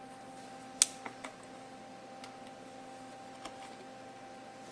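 A sharp click about a second in, then a few fainter ticks, from a hand tool and hose being handled, over a steady electrical hum.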